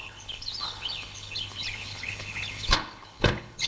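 Small birds chirping in many short, high, quickly rising and falling calls over a low steady hum. About three seconds in there is a sharp knock, the loudest sound, followed by two lighter clicks.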